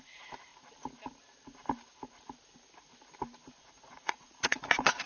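Footsteps on a trail, about two to three steps a second, followed by a denser patch of clicks and rustling near the end. A faint steady high-pitched tone runs underneath.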